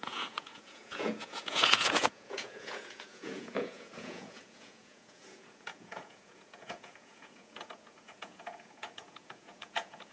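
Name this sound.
model train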